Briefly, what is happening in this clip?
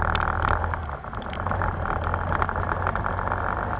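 A motorbike engine runs and changes speed while riding through flooded streets in heavy rain. It is heard through a waterproof action-camera housing, with many sharp ticks from raindrops and splashes hitting the camera.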